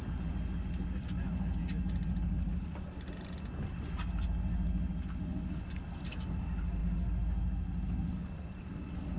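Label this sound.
boat engine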